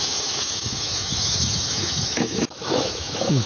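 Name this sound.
frying pan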